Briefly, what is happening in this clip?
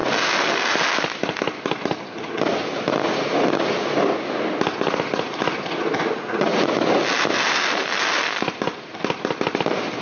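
A Lesli Silver King Connect firework cake, 144 shots of 25 mm calibre, firing a rapid, dense string of launches and aerial bursts.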